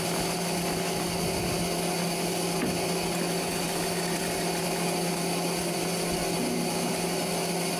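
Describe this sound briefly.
Old Doppelmayr drag lift's station machinery running: a steady hum with several held tones from the drive and the turning bull wheel, with a few faint clicks.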